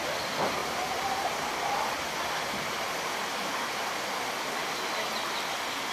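Shallow stream running steadily over rocks, a continuous rushing of water.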